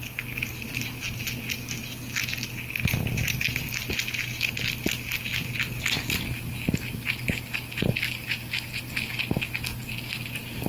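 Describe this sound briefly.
Lionhead dwarf rabbit chewing dry hay: a fast, steady run of faint crunching clicks.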